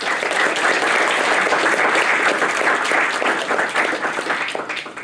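Audience applauding after a talk, starting abruptly and fading out over the last second.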